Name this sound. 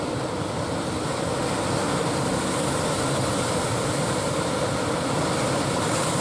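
boat engine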